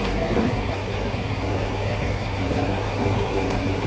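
Diesel engine of a crane lorry running steadily, with a continuous low hum.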